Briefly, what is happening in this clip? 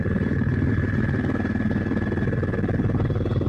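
Helicopter engine and rotor noise heard inside the cabin in flight: a loud, steady drone with a high whine running over it.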